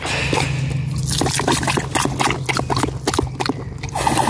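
Wet mouth sounds from a spaniel close to the microphone: a run of irregular smacks and clicks as it licks and works its mouth after being squirted with water.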